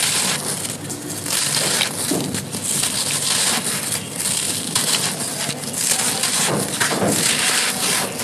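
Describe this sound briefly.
Dry, gritty sand-cement powder and soft crumbled cement blocks crunching and crackling as hands scoop, squeeze and crumble them, with many sharp crisp crunches.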